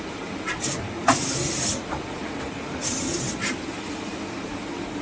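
CNC lathe running with a steady machine hum; a sharp click about a second in is followed by a short hiss, and a second short hiss comes about halfway through.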